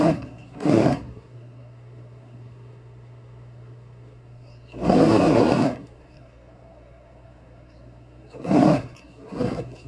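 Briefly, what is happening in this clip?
Electric sewing machine stitching a zipper onto fabric in short runs.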